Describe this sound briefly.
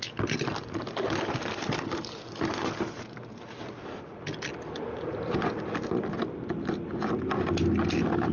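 Hands unsealing and opening a cardboard trading-card box, with irregular crinkling, tearing and scraping of the wrapper, seal and cardboard.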